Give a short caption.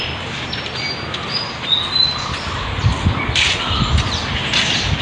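Birds chirping in short, high calls.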